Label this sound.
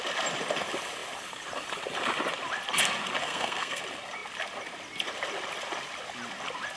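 water splashing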